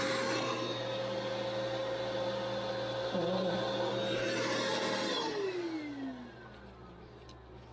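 Belt grinder running with a steady whine while a steel knife blade is ground on its belt, giving a hissing rasp near the start and again about three and a half to four and a half seconds in. The grinder is then switched off and its whine falls in pitch as the motor spins down.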